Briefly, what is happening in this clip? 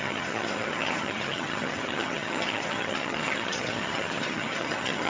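Steady rain falling, a constant even hiss.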